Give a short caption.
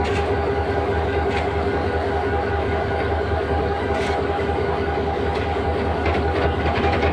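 A 1500 HP diesel locomotive's engine running steadily with a deep hum as the locomotive moves slowly along the track, with scattered clicks from the wheels on the rails.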